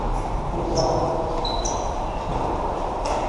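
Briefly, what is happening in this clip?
Floorball play in a sports hall: a steady hall din with brief high squeaks of shoes on the court floor and light clicks of sticks and ball.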